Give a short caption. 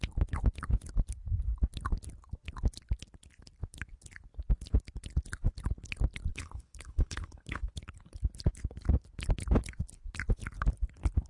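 Close-miked wet mouth sounds: rapid lip smacks, tongue clicks and licking right on the microphone capsules of a handheld recorder.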